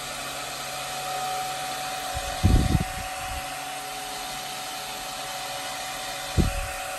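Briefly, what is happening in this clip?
Holmes 10-inch retro desk fan running, a steady rush of air with a faint motor hum. As it oscillates.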